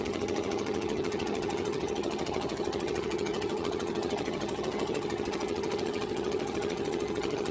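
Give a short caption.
Tianli 1115 single-cylinder diesel engine of a small wooden boat running steadily under way at cruising speed, a constant drone with no change in pace.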